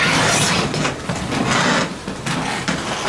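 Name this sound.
footsteps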